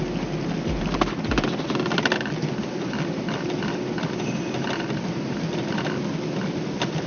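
Treadmill running at 12 mph under a sprinting runner: a steady whir from the belt and motor, with his footfalls striking the deck.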